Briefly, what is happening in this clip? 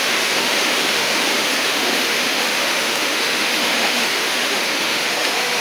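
Heavy rain pouring steadily onto a wet parking lot, a constant dense hiss with a few faint ticks of drops striking.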